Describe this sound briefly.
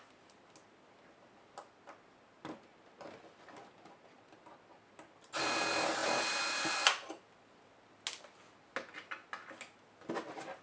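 Small clicks, taps and knocks from hands working on a laptop LCD panel and its metal frame, with screws and parts being handled.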